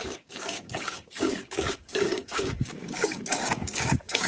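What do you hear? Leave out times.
Cow being milked by hand.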